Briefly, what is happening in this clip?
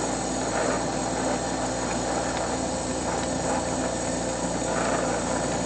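Glassblowing bench torch flame hissing steadily while hot glass is worked in it, with a steady low hum underneath.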